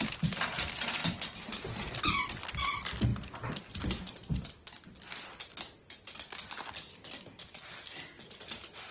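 Pit bull–boxer mix puppies playing rough with plush toys: scuffling and clicking on a wood floor, with two short high squeaks a little over one and a half seconds in.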